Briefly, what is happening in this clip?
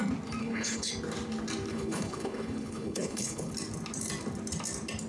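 Film soundtrack playing over home-theater speakers in a small room: scattered clinks and metallic clatter.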